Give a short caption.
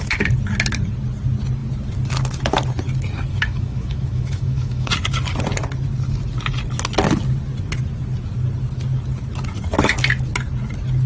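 A knife shaving curls and slices off bars of dry soap.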